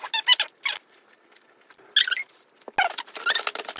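Short high-pitched squeaks from laser-cut wooden kit pieces and a plastic bag of parts being handled, with one sharp knock of wood on the table about three seconds in.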